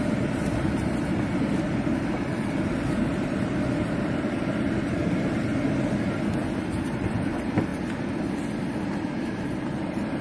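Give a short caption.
Pickup truck running and rolling slowly over farm ground, heard from inside the cab: a steady low engine-and-tyre noise.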